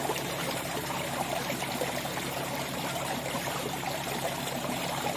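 Water running and splashing steadily into a fish-rearing tank: an even, continuous rushing and trickling, with a faint low steady hum underneath.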